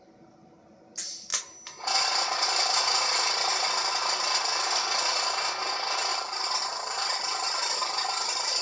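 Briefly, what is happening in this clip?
TIG welding arc from an AC/DC 200P TIG welder, fusion welding 316 stainless steel without filler.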